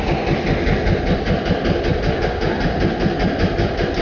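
Boat engine idling with a rapid, even chugging rhythm.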